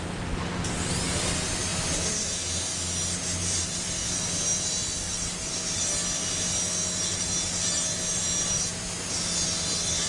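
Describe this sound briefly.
High-speed dental handpiece whining at a high pitch while its straight fissure burr cuts a class I cavity into a plastic typodont molar.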